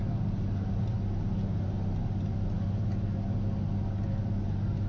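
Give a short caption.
Tractor engine and PTO-driven forage harvester running steadily under load while chopping standing corn, heard from inside the cab.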